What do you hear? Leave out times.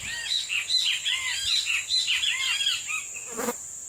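A steady, high-pitched insect drone runs throughout.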